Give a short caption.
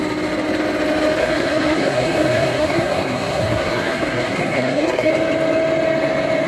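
Cheap electric winch running with a steady whine, lowering a kayak off the motorhome roof along a loader made from garage door tracks.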